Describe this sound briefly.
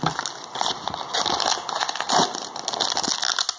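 Plastic wrapper of a trading-card pack crinkling and tearing as it is pulled open by hand, a run of irregular sharp crackles.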